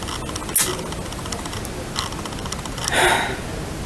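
Clicking at a computer: one sharp click a little under a second in, then a few faint clicks. A short breathy sound comes near the end.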